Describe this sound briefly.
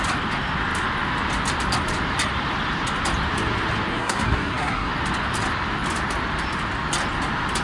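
Light rain falling steadily, a continuous wash with scattered drops ticking sharply close by, over the low hum of distant traffic.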